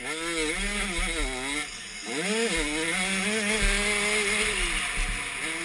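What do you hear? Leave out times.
KTM 85 two-stroke motocross bike ridden hard, heard from the rider's helmet: the engine revs up and falls back again and again as it is worked through the turns and straights, with wind rushing over the microphone and low thumps from the ground.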